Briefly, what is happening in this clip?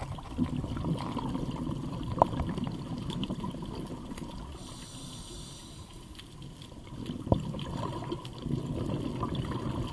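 Scuba diver breathing through a regulator underwater: a short hiss on each inhale.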